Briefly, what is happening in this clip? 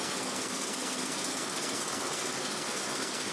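Warner & Swasey servo pindrafter running steadily as it draws wool slivers through its pins: an even, continuous mechanical chatter with no pauses.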